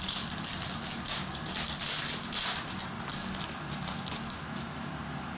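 Foil wrapper of a trading-card pack crinkling and tearing as it is opened, a quick run of sharp rustles over the first three seconds, then fainter rustling as the cards are handled.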